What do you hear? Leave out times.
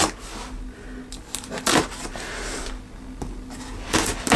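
A knife slitting packing tape on a cardboard box.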